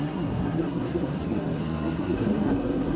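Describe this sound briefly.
Motorcycle running steadily at cruising speed, its engine drone mixed with a constant rush of wind and road noise from riding.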